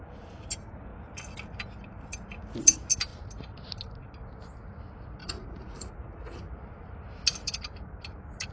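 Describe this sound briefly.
Scattered small metal clicks and clinks of hardware being handled: locking nuts and Allen bolts being fitted to a plastic chainsaw holder, and hand tools picked up off a steel tractor bucket.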